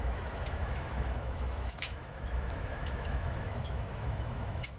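Steady low rumble of room noise with a few light clicks and taps from hand-tool work at a wall, the sharpest about two seconds in and another just before the end.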